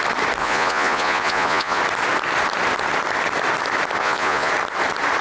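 Audience applauding at a steady level, many hand claps overlapping.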